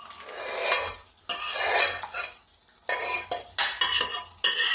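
Boiled dal being scraped out of a metal pot with a spatula into a pan of masala: several separate bursts of scraping and scooping, metal and utensil against the pot.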